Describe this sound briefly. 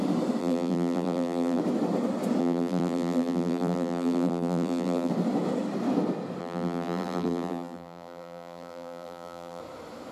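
Electric-hauled container freight train passing at speed, a long run of wagons rushing and rattling over the rail joints.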